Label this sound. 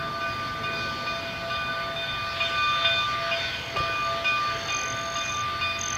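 steam train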